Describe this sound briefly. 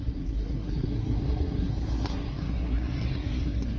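A motor vehicle engine running, a steady low rumble with a few light clicks over it.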